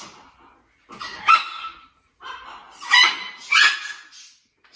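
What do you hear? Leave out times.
Macaws giving a string of short, loud squawks and calls, about seven in all, separated by brief silences.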